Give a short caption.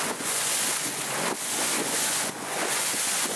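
Wind buffeting the microphone in gusts over the rush and slap of choppy sea water around a moving boat.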